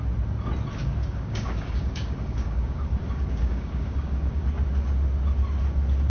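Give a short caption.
Volvo city bus heard from inside near the front.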